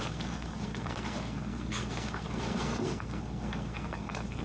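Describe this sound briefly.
Miniature pinscher puppies crunching dry kibble from a plastic tub: irregular small crunches and clicks, with a few louder knocks.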